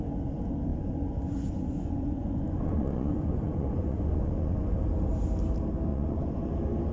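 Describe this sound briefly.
Solaris Urbino 12 city bus driving, heard from inside the passenger cabin: a steady engine and road rumble with a hum whose pitch rises and falls slowly as the bus changes speed.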